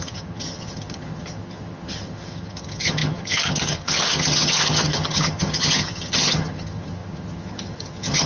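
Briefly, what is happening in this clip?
Foil wrapper of a Panini Prizm basketball card pack crinkling and tearing as it is ripped open by hand.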